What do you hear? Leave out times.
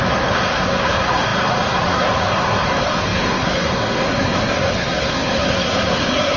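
Car engine idling steadily.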